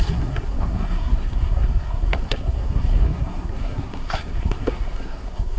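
Wind rumbling on the microphone of a sea kayak, over water moving against the plastic hull. A few faint, short clicks and taps come at scattered moments, from bait and tackle being handled.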